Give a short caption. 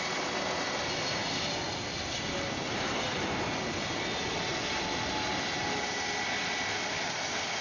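Boeing 777-200 jet airliner on final approach.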